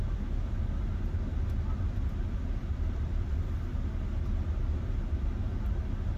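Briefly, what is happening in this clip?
City bus under way, heard from inside the passenger cabin: a steady low rumble of engine and road noise.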